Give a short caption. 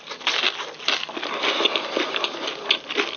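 Crispy fried fish and chips crunching close to the microphone: a dense, irregular run of crunches and crackles that never pauses.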